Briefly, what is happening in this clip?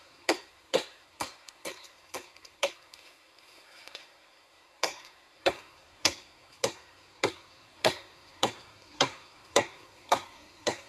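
Hatchet blade chopping into a standing tree trunk.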